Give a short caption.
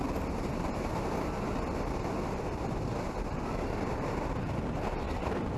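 Hurricane wind blowing steadily and buffeting the microphone, a dense low rumble that holds at one level throughout.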